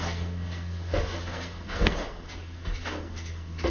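Steady low machine hum inside a small ice house, with a few soft knocks and clicks of gear being handled on the floor: one about a second in, a sharper one about two seconds in, and another near the end.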